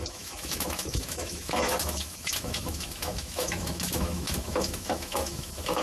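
Mustard seeds, cumin and dals sizzling and popping in hot oil in an aluminium kadai, with irregular sharp clicks throughout. A steel spoon scrapes and taps against the pan as the tempering is stirred.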